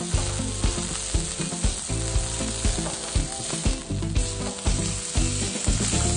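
Alpaca loin searing in a hot steel frying pan, sizzling steadily as it is turned with metal tongs: the outside is being sealed at fairly high heat to form a crust without cooking the inside.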